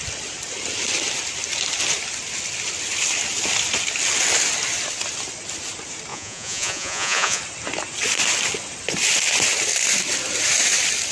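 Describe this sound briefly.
Handling and rustling noises.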